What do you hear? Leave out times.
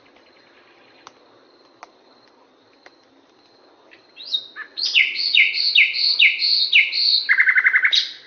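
A songbird singing two phrases.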